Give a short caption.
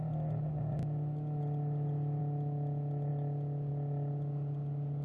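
ST5-class race car's engine heard from inside the cabin, running at steady part-throttle revs.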